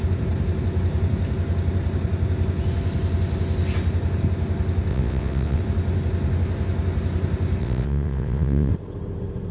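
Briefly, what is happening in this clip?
A diesel shunting locomotive's engine running with a steady low drone.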